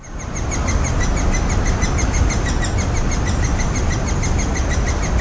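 Great spotted woodpecker nestlings begging from inside the nest hole: a continuous rapid chatter of short, high chirps, about six or seven a second, over a low background rumble. The sound fades in at the start.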